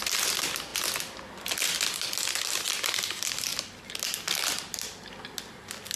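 The foil wrapper of a Prozis Zero Snack protein bar crinkling as it is folded and crumpled in the hands, in irregular bursts of crackle.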